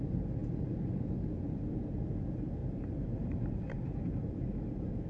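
Steady cabin rumble of a Boeing 737-300 on descent, heard inside the passenger cabin: engine and airflow noise, low and even, with a few faint ticks about two and a half to three and a half seconds in.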